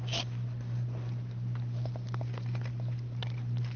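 Small scattered clicks and rustles of a hamster moving about inside a plastic hideout on a plastic sheet, with one louder click under half a second in, over a steady low hum.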